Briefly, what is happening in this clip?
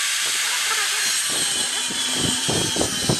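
Maktec handheld circular saw cutting lengthwise into a log, a loud steady high-pitched cutting noise.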